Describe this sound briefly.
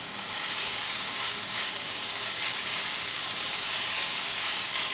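Diced smoked bacon sizzling as it goes into a hot frying pan.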